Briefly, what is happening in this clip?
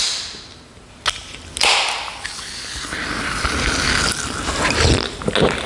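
A can of cola is cracked open.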